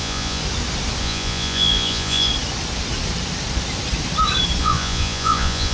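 Woodland ambience with a few faint bird calls over a steady low background noise. Two short high chirps come about one and a half seconds in, then a run of four or five short, lower calls in the second half.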